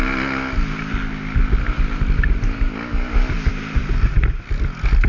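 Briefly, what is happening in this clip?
Dirt bike engine heard from on board, repeatedly revving up and falling back as it is ridden around a motocross track, over a constant low rumble.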